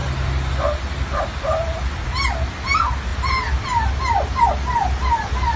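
Australian magpie mimicking a dog's whining at a door: a few short yelping notes, then a run of about eight short falling whines.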